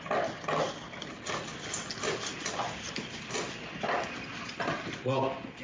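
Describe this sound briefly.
Close-up mouth sounds of people eating soft garlic knots: irregular chewing and lip smacks.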